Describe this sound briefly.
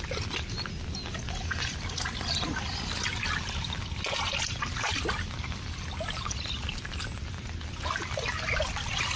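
Muddy water trickling and splashing along a narrow channel cut through a pond bank, with hands scooping in the wet mud and sharp splashes every so often.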